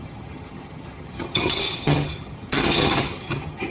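Metal clanks and scraping from a large adjustable wrench on the steel pipe fittings of an autoclave's pressure regulating valve, in two short clusters about one and a half and three seconds in, the second louder, followed by a few light clicks.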